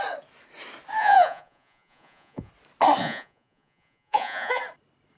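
A woman gasping and coughing in separate loud bursts, about five over a few seconds, as she is jolted out of an overdose by an adrenaline injection straight to the heart.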